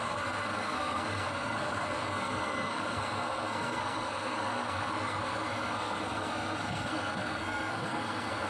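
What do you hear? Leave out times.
Gas stove burner running steadily under a plate-iron wok that is being heat-seasoned.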